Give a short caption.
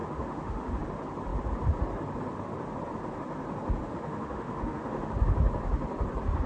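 Steady low background hum of room tone, with a few faint low knocks scattered through it.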